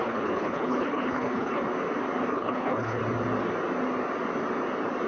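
Steady hiss of room noise, with a faint low hum for about a second midway.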